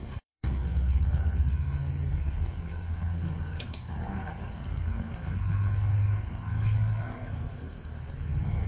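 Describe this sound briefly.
A steady, unbroken high-pitched whine or trill.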